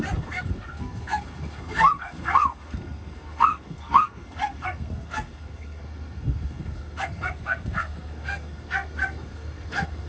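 Several crated dogs barking and yipping, short high barks coming in quick irregular runs from different dogs, over a steady low hum.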